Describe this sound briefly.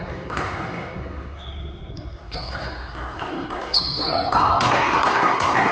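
Table tennis rally.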